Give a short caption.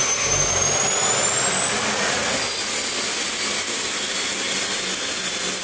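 Small experimental turbine engine for a RotorWay helicopter starting up on a test stand.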